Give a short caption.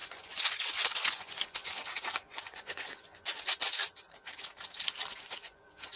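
Small plastic packets from a Mini Verse capsule being torn open and crinkled by hand, in two long spells of rustling, with scattered light clicks and taps of the tiny pieces being handled in between.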